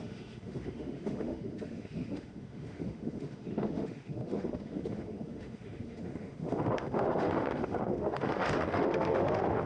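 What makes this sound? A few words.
ATV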